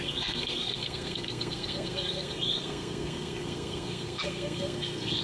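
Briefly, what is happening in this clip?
Birds calling in African bush.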